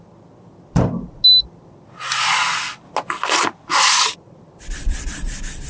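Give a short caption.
Lipstick being crunched and scraped with small tools: a run of short, sharp crunches and clicks, broken by a few longer scrapes.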